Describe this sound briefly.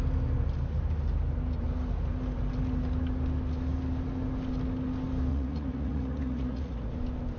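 Truck engine and drivetrain running, heard inside the cab while driving: a low rumble with a steady hum that fades out and returns a few times. Faint knocks and rattles run through it as the truck rolls over a wet, potholed road.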